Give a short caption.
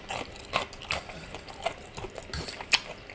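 Close-miked eating sounds: wet chewing and biting of spaghetti, fried plantain and chicken, with a metal fork clicking and scraping on the plate.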